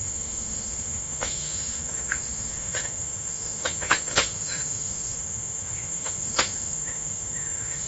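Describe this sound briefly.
Steady, shrill chorus of insects such as crickets or cicadas.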